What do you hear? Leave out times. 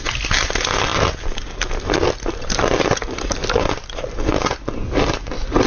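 Close-miked ice eating.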